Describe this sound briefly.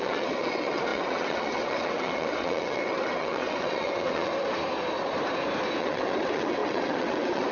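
Freight cars rolling past at speed: steady loud rumble and clatter of steel wheels on the rails, with a faint wavering squeal from the wheels.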